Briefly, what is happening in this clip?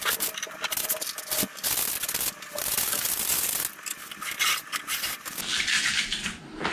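Blue painter's tape being peeled off a car's paint and plastic tail light in a run of irregular crackling pulls, and scrunched up in the hands.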